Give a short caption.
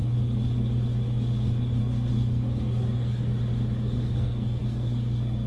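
Steady low hum with a faint high whine above it, unchanging throughout. Any sound of the crochet hook and yarn is lost under it.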